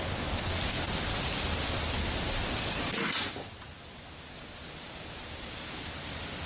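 A homemade air gun fires once, about three seconds in: a sharp, loud crack doubled by a second crack a split second later, as the shot knocks the drink can off its target. A steady hiss runs beneath before the shot.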